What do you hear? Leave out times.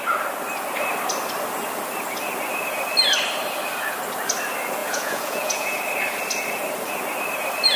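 Outdoor bird ambience: several birds chirping and calling over a soft, even background hiss. It includes a quick run of repeated notes early on and a few sharp calls that sweep downward.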